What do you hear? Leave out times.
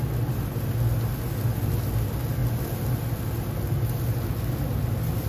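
Steady low hum with an even hiss over it: the running noise of a commercial gas-fired charcoal grill in use.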